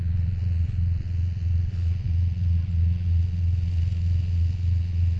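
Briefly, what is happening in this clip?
An engine running steadily, a low drone with a regular pulse.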